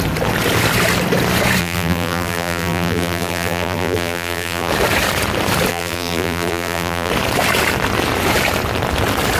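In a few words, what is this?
wading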